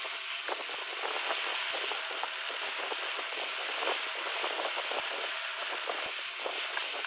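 Domestic sewing machine running steadily as it stitches a double-folded hem in cotton fabric: an even mechanical whir with light clicking throughout.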